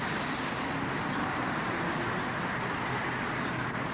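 Steady rushing outdoor noise with no distinct events, holding an even level throughout.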